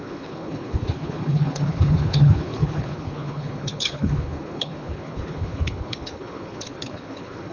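Small plastic transforming toy car being folded by hand: scattered light clicks as its plastic parts snap and knock into place, over soft handling rubs.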